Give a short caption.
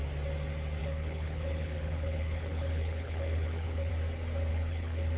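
Diesel engine of a KiHa 48 railcar running stationary, a loud steady low drone.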